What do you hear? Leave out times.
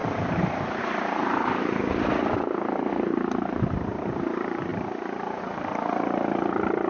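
Eurocopter EC135 twin-turbine helicopter in flight.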